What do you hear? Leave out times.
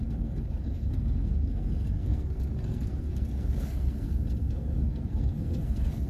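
Steady low rumble of a vehicle in motion, its engine and road noise, with wind buffeting the microphone.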